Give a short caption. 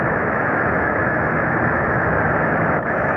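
Steady jet engine noise from a Boeing 747's Pratt & Whitney JT9D turbofans as the airliner moves on the ground. It sounds dull, with no high end, as on an old film soundtrack, with a faint low hum running under it.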